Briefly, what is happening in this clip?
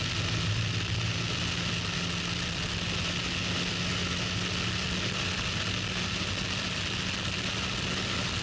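Toyota MR-S's 1ZZ-FE 1.8-litre four-cylinder on its stock intake and exhaust, running under load at track speed, with a steady rush of wind and road noise from the open cockpit.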